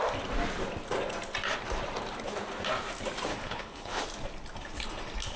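American Bully puppy licking frozen peanut butter off a lick pad clipped to a wire crate, making irregular wet licks and smacks.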